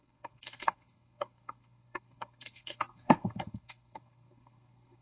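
Computer keyboard keys tapped in faint, irregular clicks, with a quicker, louder run about three and a half seconds in, over a steady low hum. The clicks stop about four seconds in.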